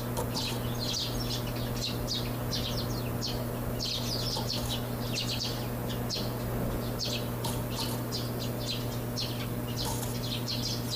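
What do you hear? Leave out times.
Birds chirping: many short, high chirps coming in quick clusters all the way through, over a steady low hum.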